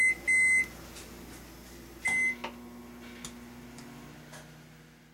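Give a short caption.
Microwave oven keypad beeping as the timer is set.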